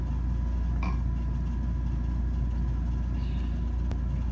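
A steady low hum with a couple of faint clicks over it.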